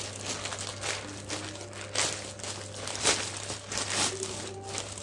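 Plastic courier mailer bag crinkling in irregular bursts as hands pull it open.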